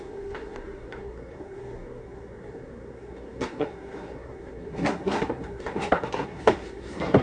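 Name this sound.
paper bag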